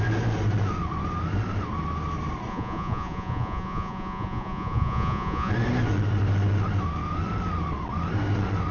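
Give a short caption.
6-litre fuel-injected race boat engine running hard, its pitch wavering up and down with the throttle, heard from the cockpit.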